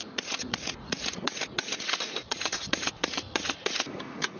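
Rifle scope turret being dialled: a rapid, irregular run of crisp clicks, several a second, on a Discovery ED-LHT Gen2 3-15x50 scope with 0.1 MRAD click steps.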